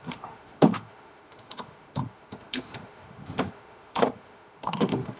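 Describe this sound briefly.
Scattered sharp clicks and knocks, a dozen or so at uneven intervals, from an angler handling his rod, reel and kayak while reeling in a hooked fish.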